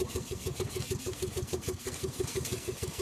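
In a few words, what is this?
boat engine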